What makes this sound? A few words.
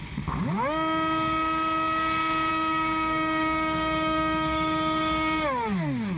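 RC plane motor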